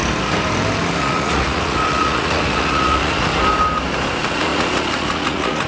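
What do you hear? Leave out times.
Motorcycle engine and road noise.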